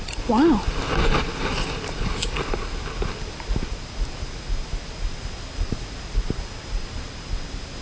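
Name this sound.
human voice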